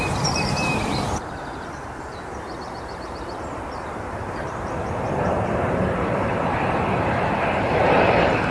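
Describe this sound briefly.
Distant roar of a four-engine jet airliner flying high overhead at cruise altitude.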